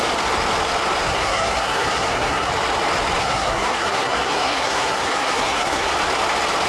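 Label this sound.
truck engine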